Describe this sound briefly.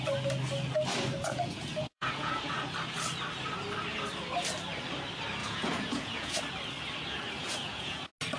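Kitchen knife chopping vegetables on a thick wooden chopping block.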